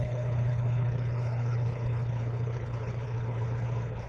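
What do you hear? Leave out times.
Ford 7.3 Powerstroke turbo-diesel V8 pickup driving under load while towing a mini excavator on a trailer, heard from the truck bed with road and wind noise.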